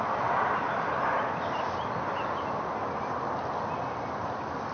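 Steady rushing of a fast-flowing river.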